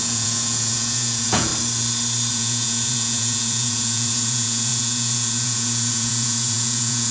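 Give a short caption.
Vacuum forming machine running.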